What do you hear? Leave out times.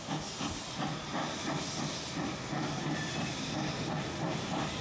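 Iron Horse Central No. 4 steam locomotive working.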